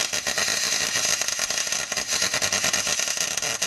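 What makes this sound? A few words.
welder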